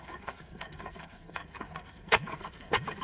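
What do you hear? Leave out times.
12 hp single-cylinder diesel water-pump engine starting.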